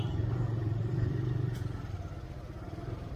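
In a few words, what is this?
motorcycle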